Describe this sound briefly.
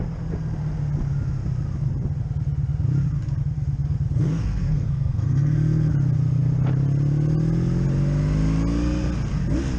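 1985 Honda V65 Sabre's 1100cc V4 engine running under way, its revs rising and falling.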